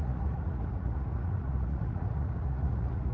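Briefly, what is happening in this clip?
Steady road noise inside a Toyota's cabin cruising at highway speed: a low, even drone of tyres and engine.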